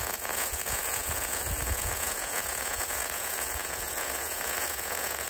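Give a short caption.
MIG welding arc crackling steadily as a bead is laid on a cast iron wood burner.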